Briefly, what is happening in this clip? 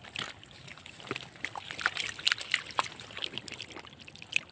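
Water splashing and trickling, with many small sharp splashes at irregular intervals.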